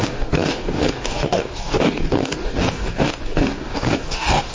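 Crushed ice being chewed: a run of loud, sharp crunches, about three or four a second.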